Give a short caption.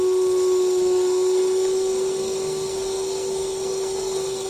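Electric pottery wheel motor whining with one steady high hum while the wheel head spins, with a few faint clicks from the trimming tool.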